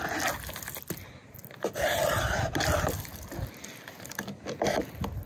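A knife slicing through raw liver on a wooden cutting board: soft wet cutting and scraping, with a few sharp taps of the blade on the board, the loudest near the end.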